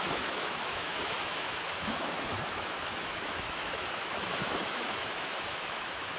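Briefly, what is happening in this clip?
Small waves lapping and washing over sand at the water's edge, a steady hiss of shallow surf.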